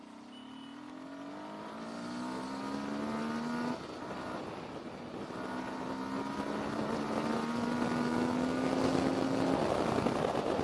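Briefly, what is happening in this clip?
Yamaha R15 V3's 155 cc single-cylinder engine accelerating hard.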